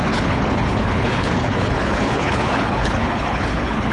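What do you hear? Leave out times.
Steady drone of an air-conditioning unit running, slowly fading, with faint sharp clicks here and there.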